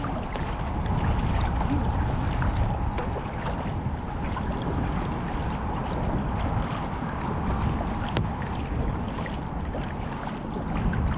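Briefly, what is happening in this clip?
Kayak paddle blades dipping and splashing on each stroke, with choppy water lapping at the hull, under a steady heavy rumble of wind on the microphone.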